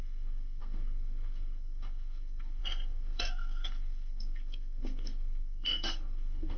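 Metal spoon clinking against a ceramic soup bowl: two ringing clinks about three seconds in and two more around six seconds, with faint small clicks of eating between. A steady low hum runs underneath.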